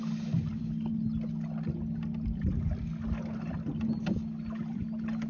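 Steady low hum of a boat's motor running, over wind and water rumble with scattered small knocks. A few faint short high chirps come in the second half.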